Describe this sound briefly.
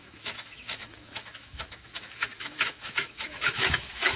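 Hand tea-plucking shears with a catch bag snipping through tea shoots.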